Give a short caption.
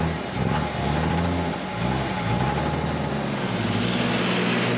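A vehicle engine running and being revved.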